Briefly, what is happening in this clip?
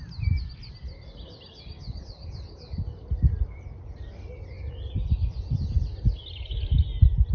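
Several garden birds singing at once, with overlapping songs, quick repeated trills and chirps throughout. Low rumbling and thumps sound underneath.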